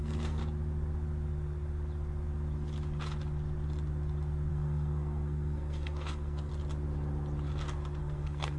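A steady low hum runs throughout, with about five faint, brief rustles or clicks from handling, as of pages or a phone being handled.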